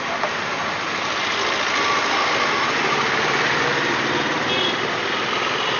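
Puris deep-frying in hot oil in an iron karahi: a loud, steady sizzle, with a couple of small knocks near the start.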